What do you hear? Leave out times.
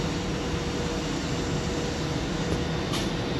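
Diesel freight locomotive running, heard as a steady low rumble with a steady hum, and a couple of faint clicks.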